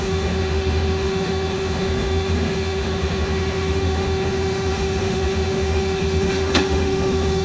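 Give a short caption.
Steady machine hum with one constant mid-low tone and a low rumble beneath it, from the idle lathe and shop equipment.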